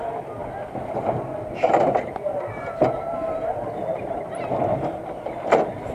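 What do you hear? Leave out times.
Spider spinning amusement ride in motion, heard from on board: irregular knocks and clanks from the ride car over a steady running noise, with voices throughout.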